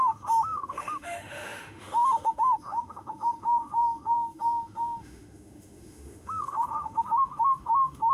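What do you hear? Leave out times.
Zebra dove (perkutut) cooing.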